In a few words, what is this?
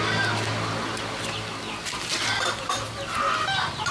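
spatula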